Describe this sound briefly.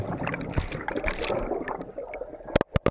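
Pool water heard underwater through a GoPro: muffled churning and bubbling.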